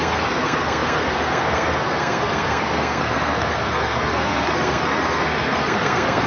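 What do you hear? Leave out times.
Heavy rain falling steadily.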